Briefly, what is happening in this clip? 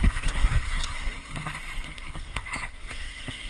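Mountain bike rolling fast down a rocky dirt track: tyres crunching over loose stones, with the frame and chain rattling and knocking, over a low wind rumble.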